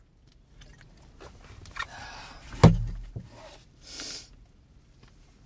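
Rustling inside a car, then a glove box lid shut with a single sharp thump about two and a half seconds in, followed a second later by a short burst of hiss.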